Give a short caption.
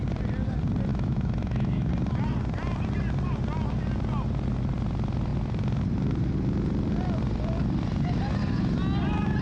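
ATV engine idling steadily, a low even drone, with distant voices talking over it.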